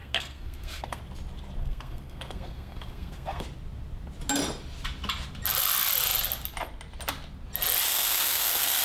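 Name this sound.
cordless ratchet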